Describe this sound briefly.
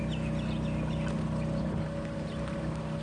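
Steady low mechanical hum of a running motor, holding several even pitches without change.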